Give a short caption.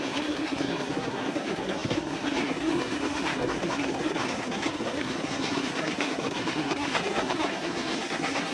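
Steam-hauled passenger train running, heard from an open carriage window: a steady clatter of carriage wheels over the rails with the steam locomotive working at the head of the train.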